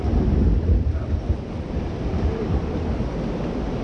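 Wind buffeting an action camera's microphone: a loud, steady rushing noise, heaviest in the low end.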